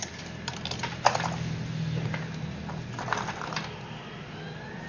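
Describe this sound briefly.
Metal hand tools clicking and clinking as they are handled and rummaged in a tool case.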